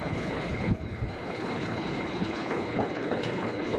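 Electric fan running close by: a steady whooshing rush with a faint, even motor whine, growing slightly louder.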